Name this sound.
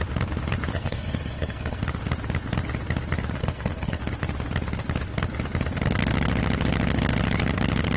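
motorcycle exhaust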